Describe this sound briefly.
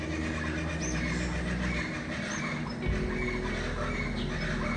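Birds calling at dawn: a steady run of repeated harsh calls with a few short high chirps.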